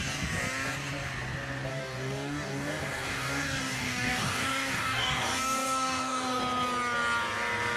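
Snowmobile engine revving high as a sled drives close past through deep powder; its pitch climbs over several seconds, holds, then drops away near the end.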